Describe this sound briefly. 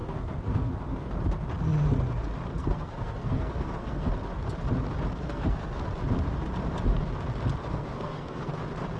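Heavy rain mixed with small hail drumming on a vehicle's roof, heard from inside.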